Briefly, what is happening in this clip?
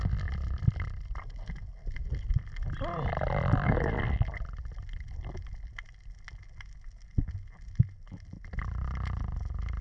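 Muffled underwater sound from a camera in a waterproof housing during a dive: low rumbling water noise with scattered clicks and a few wavering pitched sounds.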